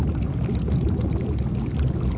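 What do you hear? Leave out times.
Dudhsagar Falls' water crashing into its plunge pool close up.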